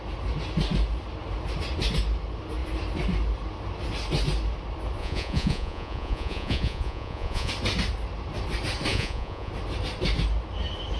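Passenger express train running at speed: a steady low rumble with wheels clacking over rail joints about once a second. A thin wheel squeal comes in near the end.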